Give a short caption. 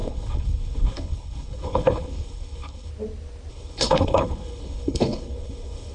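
Hands and pliers working a lawn tractor's carburetor fuel line off: scattered clicks and knocks of metal parts and tools.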